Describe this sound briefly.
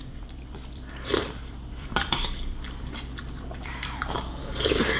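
Spoons and utensils clinking and scraping against ceramic bowls and plates during a meal: scattered light clicks, with some chewing.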